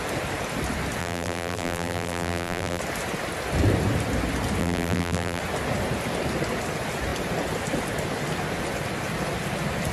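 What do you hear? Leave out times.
Steady rainfall.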